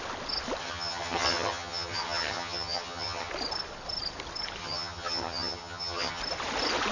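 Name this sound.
boat on water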